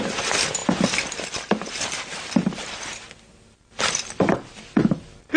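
A string of irregular thuds and knocks, a short silent gap, then a few sharper knocks. Near the end a pitched sound rises and holds.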